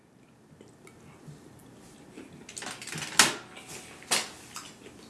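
Eating sounds at a plastic takeout container: a few sharp clicks and taps over low background noise, starting about two and a half seconds in and coming four times over the next two seconds.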